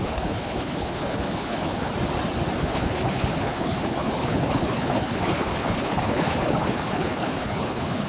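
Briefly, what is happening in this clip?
Sea waves breaking and washing over rocks in a steady rush of surf.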